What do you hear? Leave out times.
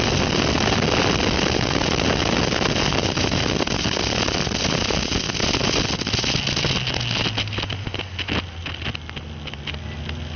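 Caterham Seven Academy race car at speed, heard from the car itself: loud rush of wind over the microphone with the four-cylinder engine running underneath.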